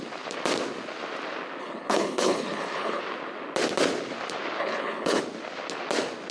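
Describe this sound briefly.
A 100-shot, 1-inch-calibre consumer fireworks cake (Russkaya Pirotekhnika PC7510) firing shot after shot.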